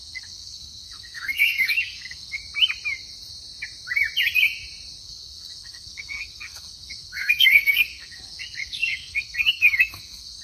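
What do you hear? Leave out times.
Black-crested bulbuls singing.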